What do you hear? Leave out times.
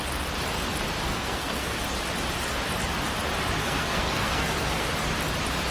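Steady hiss of light rain.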